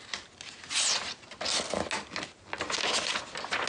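Paper pages of a thin paperback picture book being turned and handled: several short papery swishes and rustles, with a sharp crackle about two seconds in.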